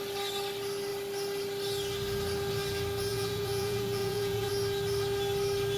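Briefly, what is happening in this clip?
CNC router spindle running with a steady high whine while routing a board.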